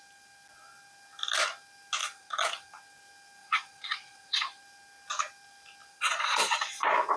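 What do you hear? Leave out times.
Scattered short paper rustles and soft taps of a hand rubbing and pressing on the open pages of a hardcover picture book.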